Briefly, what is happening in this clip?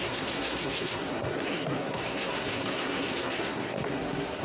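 Foam ink blending tool rubbed quickly over a stencil on cardstock, blending distress ink: faint, in three spells of fast strokes with quieter pauses between.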